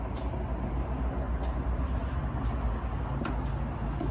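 Dodge Durango R/T's 5.7-litre HEMI V8 idling, heard at the exhaust tips as a steady low rumble, with a few light clicks, the sharpest about three and a half seconds in.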